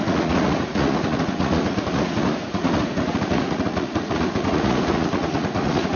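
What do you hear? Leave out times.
Fireworks going off at close range: a dense, unbroken barrage of bangs and crackling.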